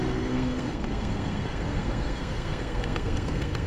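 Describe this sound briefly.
Motorcycle engine pulling in gear, its pitch rising slowly in several stretches with short breaks between, its silencer noisy, over a steady rush of wind.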